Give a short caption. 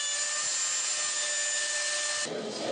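A Dremel rotary tool grinding welds flat on a steel drawer slide.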